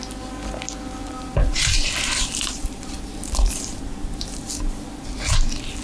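Silicone spatula folding a sticky, shaggy bread dough in a glass bowl: wet squishing and scraping against the glass, with a few dull knocks, starting about one and a half seconds in and loudest near the end.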